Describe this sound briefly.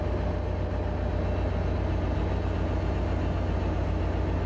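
Caltrain diesel locomotive idling at close range while standing at the platform: a steady low engine rumble that holds even.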